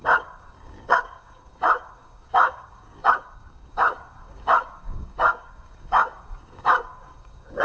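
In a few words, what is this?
dog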